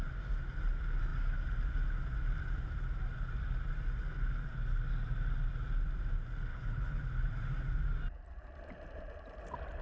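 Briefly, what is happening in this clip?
Water rushing and gurgling around a camera held underwater beside a moving boat, with the boat's engine heard through the water.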